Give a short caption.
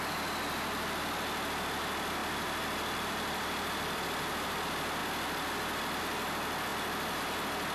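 Rolls-Royce diesel engine of a 187 kVA generator set running loud and steady.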